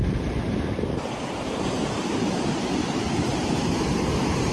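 Surf washing onto a sandy beach, a steady rushing noise, with wind buffeting the microphone, hardest in the first half-second.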